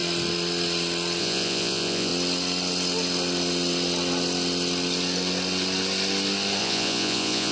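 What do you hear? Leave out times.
Portable fire-fighting pump's petrol engine running at high speed.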